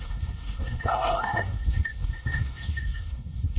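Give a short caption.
A goat herd on a rocky slope.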